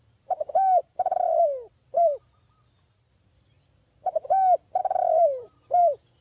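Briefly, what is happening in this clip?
Spotted dove cooing. A three-note phrase.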